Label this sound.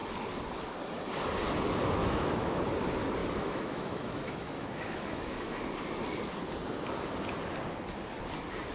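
ocean surf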